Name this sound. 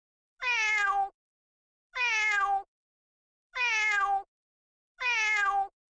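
cat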